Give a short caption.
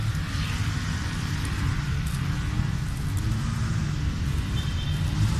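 A steady low rumble with a faint hiss above it.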